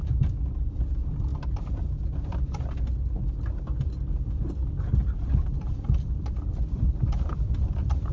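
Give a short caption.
Vehicle engine running at low revs while driving slowly over a rough forest track, with frequent rattling and knocks from the bumps.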